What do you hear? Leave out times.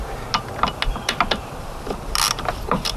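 Hand socket ratchet clicking in short, irregular strokes as it turns a bolt out of an outboard motor's lower unit.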